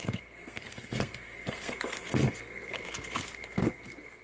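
Plastic-bagged PTS airsoft magazines being handled and set down in a cardboard box: crinkling bags and about four sharp knocks, roughly a second apart.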